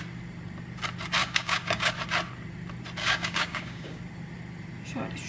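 An orange's peel being grated on a metal box grater: quick rasping strokes, about eight a second, in three runs, the last one short.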